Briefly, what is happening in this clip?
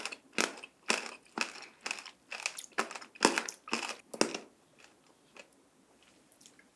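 Close-miked crunching and chewing of tanghulu, the hard sugar shell on candied fruit cracking between the teeth in quick crackly bites.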